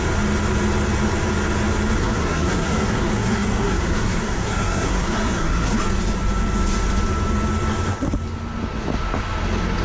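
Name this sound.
bus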